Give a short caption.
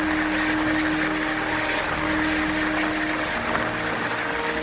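Running noise of an express train heard from a passenger coach window at speed: wheels on rail and wind, with a steady hum.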